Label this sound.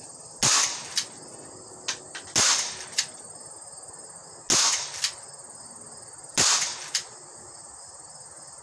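air pistol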